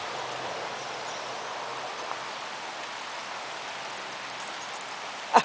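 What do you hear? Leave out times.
Steady hiss of light rain falling on grass and leaves.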